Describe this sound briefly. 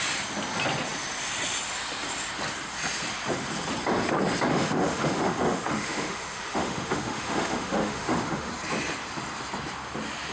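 Small industrial tank steam locomotives moving slowly in light steam: steady steam hiss with regular exhaust beats.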